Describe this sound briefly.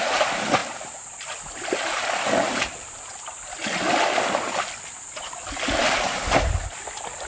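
A metal basin scooping and tipping muddy pond water.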